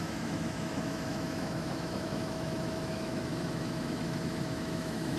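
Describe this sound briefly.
Diesel engines of an excavator and a farm tractor running steadily, with a light whine.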